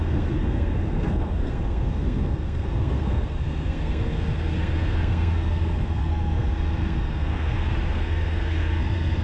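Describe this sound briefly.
Car driving along a winding road: a steady low engine hum mixed with tyre noise on the asphalt, the engine note shifting a little in pitch.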